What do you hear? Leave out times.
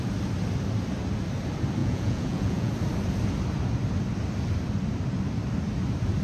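Ocean surf and wind: a steady, even rushing noise, heaviest low down, with no breaks or separate events.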